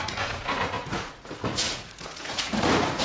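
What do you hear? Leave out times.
Footsteps and knocks from a bucket of concrete mix being carried.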